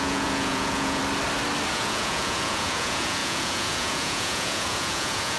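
Supercharged Chevrolet ZZ454 big-block V8, boosted by a ProCharger F1A-94 centrifugal supercharger feeding a blow-through carburetor, running loud and steady on an engine dyno.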